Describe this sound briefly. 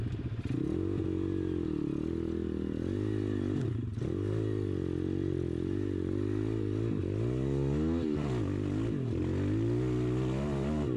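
Pit bike's YX 140 cc single-cylinder four-stroke engine revving up and falling back again and again while riding off-road, with short knocks and rattles from the bike.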